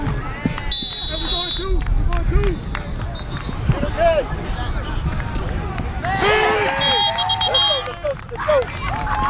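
Players and spectators shouting and calling out on a football field, overlapping voices without clear words. Two short, shrill whistle blasts cut through, one just after half a second in and a broken, trilling one about six and a half seconds in.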